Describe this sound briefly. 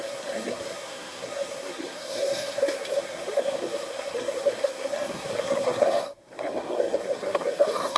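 Underwater sound of a scuba diver breathing through a regulator: recurring hissing breaths and gurgling bursts of exhaled bubbles over a steady low hum.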